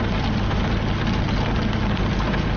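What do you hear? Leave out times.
Rain falling on a car's roof and windows, heard from inside the cabin as a steady hiss scattered with many small raindrop taps, over a steady low hum.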